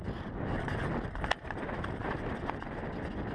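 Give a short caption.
Wind buffeting a helmet-mounted camera microphone over the rumble and rattle of a GT DHi downhill mountain bike riding fast down a dirt singletrack.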